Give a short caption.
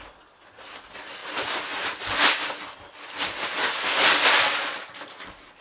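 Clear plastic wrap crinkling and rustling as it is pulled off a new foam mattress, coming and going in spells with short pauses.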